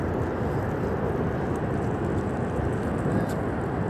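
Loud, steady rushing rumble of a glacier-burst flash flood, a torrent of water, mud and debris surging down the river valley.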